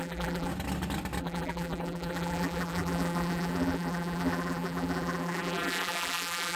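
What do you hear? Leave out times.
Modified pickup's drag-race engine idling at the line, building revs.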